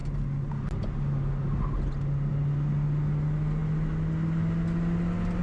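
Mazda MX-5's 1.8-litre VVT four-cylinder engine pulling under load on track, heard from inside the car through the driver's helmet camera. Its note dips about half a second in, then climbs slowly and steadily as the car accelerates.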